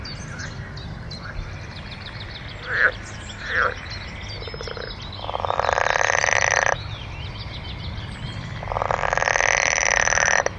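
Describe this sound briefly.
European green frogs (water frogs) calling.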